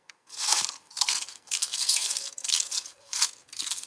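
A hand scraping and digging in the potting soil of a large plastic plant pot: a series of about six short scrapes, starting about half a second in.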